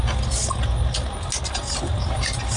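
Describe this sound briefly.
People chewing egg rolls, with the paper wrappers crinkling: scattered small clicks and crackles over a steady low hum.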